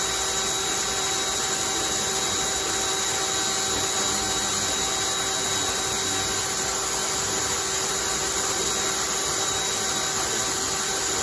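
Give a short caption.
Cordless drill running continuously at one constant speed, spinning a homemade centrifuge rotor of wooden discs on a threaded rod: a steady motor whine with several unchanging tones over an even hiss.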